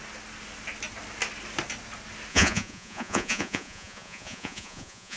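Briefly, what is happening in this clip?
A balcony door and someone moving about a room: scattered light clicks and knocks.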